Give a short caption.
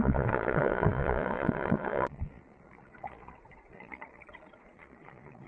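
Muffled water sound heard through a submerged camera.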